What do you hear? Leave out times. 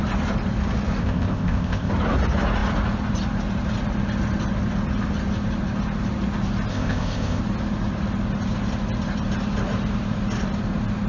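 Freight cars rolling slowly past on the rails, a steady low rumble of wheels and running gear.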